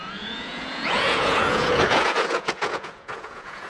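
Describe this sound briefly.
Traxxas Maxx electric RC monster truck driving past, its brushless motor whining up and down in pitch as it accelerates and slows.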